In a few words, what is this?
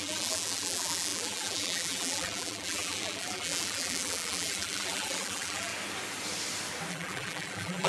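hiss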